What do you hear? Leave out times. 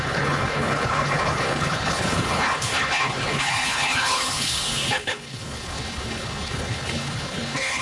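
Scania trucks' diesel engines running as they pull out and drive past, with horns sounding.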